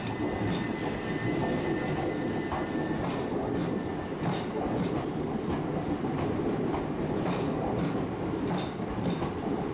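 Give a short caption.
Southern Class 377 electric multiple unit pulling out of the platform and running past, its wheels clicking over rail joints.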